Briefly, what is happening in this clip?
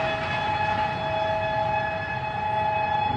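Diesel-electric locomotive and passenger train passing.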